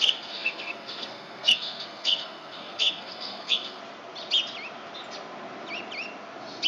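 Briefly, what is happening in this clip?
Small songbirds chirping.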